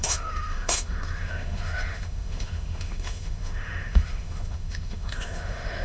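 Crows cawing several times in the background, with a couple of sharp clicks about half a second in and a low steady hum underneath.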